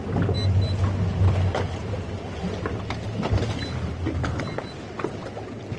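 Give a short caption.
Boat's outboard engines idling with a low steady hum, over wind and water noise, with voices talking at times.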